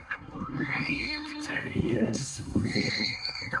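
Young children's high-pitched voices calling out and squealing in play, several short rising-and-falling calls one after another.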